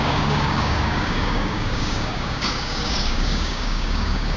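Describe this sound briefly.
Steady street traffic rumble mixed with wind buffeting the microphone.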